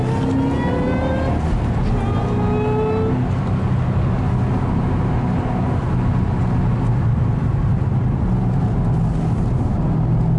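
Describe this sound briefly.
Ford Shelby GT500's supercharged V8 heard from inside the cabin, its pitch rising and falling repeatedly as the car is driven hard through corners, with the tyres squealing at times.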